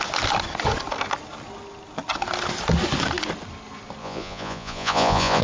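Handling noise from a handheld video camera held by a small child: clicks, rubbing and knocks on the camera body as it is swung about, with a louder cluster of bumps and rustling near the end.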